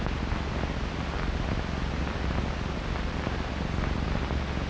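Steady hiss of an old film soundtrack, with two faint clicks at the very start.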